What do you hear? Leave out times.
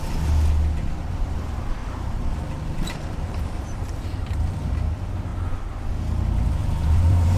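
Turbocharged LS V8 of a single-turbo Chevrolet Silverado running low and steady.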